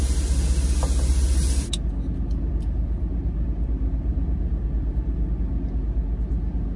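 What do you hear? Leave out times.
Portable cassette gas stove burner hissing under a frying pan of sizzling vegetables.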